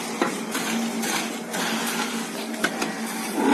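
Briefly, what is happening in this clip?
Hollow concrete block making machine at work: concrete mix and a metal rod scraping and knocking in the steel mould hopper, with many sharp clicks.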